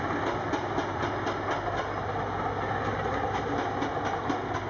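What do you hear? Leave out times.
Heavy quarry machinery running: the diesel engines of tracked excavators and a mobile rock crusher, with a steady rapid rattling clatter over the engine drone.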